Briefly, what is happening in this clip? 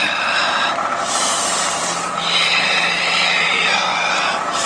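A freezer drawer is pulled open and frozen food packaging is handled, giving a series of rustles and clatters with a few sharp clicks.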